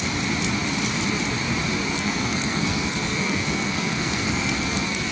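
Stick-welding (shielded metal arc) arc burning steadily on a steel crane rail, a continuous even crackle with no breaks.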